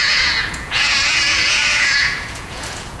night-cat-fight
Tonight, about 0:30 GMT+2 while recording in the middle of the woods (only 2 houses around) 2 dogs were harassing some cat.
The cat is alive and safe right now (9 hours since recording have passed)
Recorder: h1n + windshield.
cat, night, dog, woods